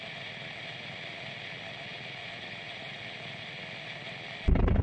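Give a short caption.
A faint steady hum and hiss.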